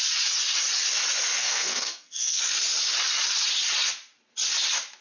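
Compressed-air blow gun hissing, blowing rust and debris off a fuel tank: a long blast that breaks off about two seconds in, a second long blast, then a short burst near the end.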